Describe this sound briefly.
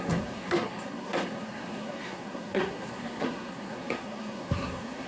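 Kitchen knife knocking on a wooden tabletop while vegetables are cut: about ten irregular sharp knocks.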